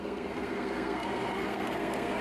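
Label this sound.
model train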